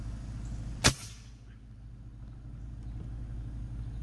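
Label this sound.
air rifle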